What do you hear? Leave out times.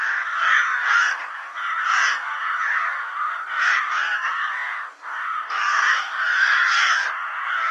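Carrion crows cawing.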